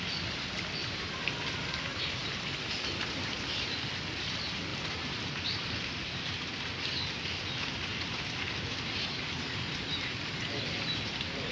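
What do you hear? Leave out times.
Steady high hiss.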